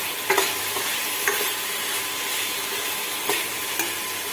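Eggplant and potato pieces being sautéed in hot oil in a stainless steel pan, with a steady sizzle throughout. A steel ladle stirring them scrapes and clinks against the pan a few times.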